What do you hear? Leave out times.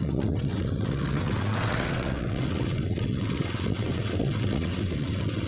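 Steady rumble of a small vehicle travelling on a gravel road, heard from on board: engine and tyre noise.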